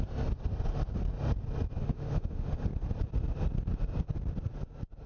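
Suzuki V-Strom motorcycle riding at road speed, heard as a loud, gusty wind rush buffeting the on-board microphone over the vehicle noise. The sound fades out near the end.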